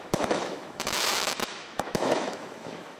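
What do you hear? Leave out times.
WATT 8-Ball firework cake firing its shots in quick succession.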